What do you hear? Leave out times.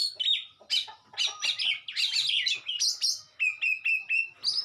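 Oriental magpie-robins singing.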